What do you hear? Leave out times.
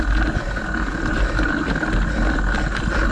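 Wind rushing over a camera microphone while riding a mountain bike, with rattle from the bike and a steady high-pitched tone underneath.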